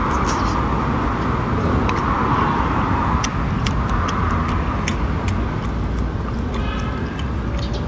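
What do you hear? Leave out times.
Steady road traffic noise.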